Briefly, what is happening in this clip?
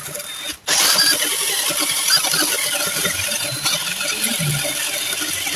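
Cordless impact driver spinning a nylon cup brush that scrubs stripper-softened old finish out of carved wood, the motor whirring with the bristles working against the carving. It stops briefly several times as the trigger is let off and picked up again.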